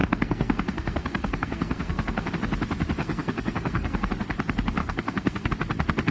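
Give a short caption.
Helicopter rotor chop.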